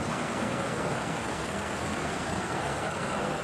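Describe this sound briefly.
Heavy rain pouring steadily onto a paved road, a dense, even hiss.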